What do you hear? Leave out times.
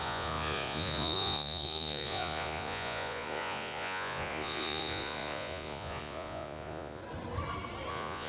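Many voices talking at once, echoing in a large gymnasium, with basketballs bouncing on the hardwood floor.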